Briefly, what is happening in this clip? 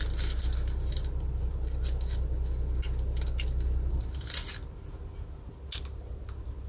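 Close-up chewing and crunching of dry edible clay pieces (clay gems) in the mouth, with scattered sharp crunches.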